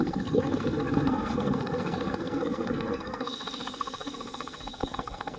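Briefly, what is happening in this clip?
Underwater sound heard through a camera housing.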